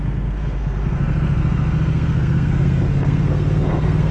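Triumph Speed Twin 1200's parallel-twin engine running under way, getting louder about a second in as the throttle opens, then holding a steady note.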